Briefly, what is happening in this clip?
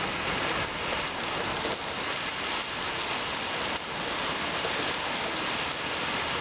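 Heavy rain falling steadily, a dense, even hiss of a downpour.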